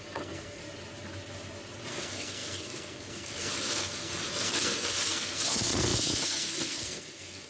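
Rustling, crinkling handling noise close by, building up about two seconds in and loudest about six seconds in, after a single light click near the start.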